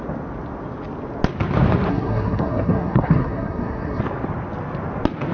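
Aerial firework shells bursting: a sharp bang about one and a half seconds in, the loudest, followed by a longer rumble, then further bangs about halfway through and near the end.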